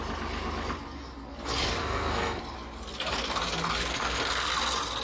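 Farm tractor's diesel engine running with an even clattering beat, getting louder from about three seconds in.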